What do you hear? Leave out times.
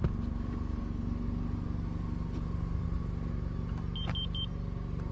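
Laser level receiver beeping as it is held in the laser beam.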